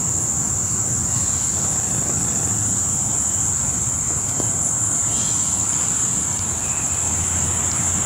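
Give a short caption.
A steady, high-pitched chorus of insects trilling without a break.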